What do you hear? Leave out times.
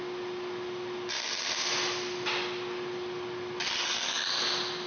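Steel pieces clanking and being knocked into place on a steel welding table: irregular sharp metal impacts with short ringing tails, in three clusters, over a steady hum.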